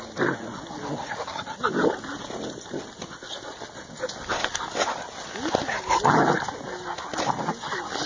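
A German shorthaired pointer puppy and a shepherd-mix dog play-fighting, with repeated short bursts of dog vocalising. The loudest bursts come about one and a half seconds in and again around five and a half to six and a half seconds in.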